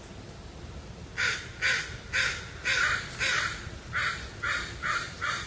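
A bird giving a rapid series of about ten harsh calls, a little over two a second, starting about one and a half seconds in, the later calls shorter.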